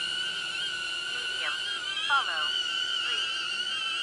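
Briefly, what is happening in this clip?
Small quadcopter selfie drones (HoverAir X1 and DJI Neo) hovering, their propellers giving a steady high whine at two pitches that waver slightly.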